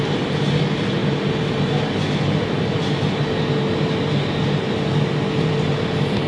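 Steady hum and air rush of a mortuary's ventilation and cooling machinery: an even hiss over a constant low drone, with no change in pace.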